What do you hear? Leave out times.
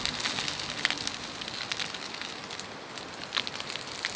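Keichan (marinated chicken) and cabbage sizzling in a hot Turk iron frying pan over a fire, with scattered crackles.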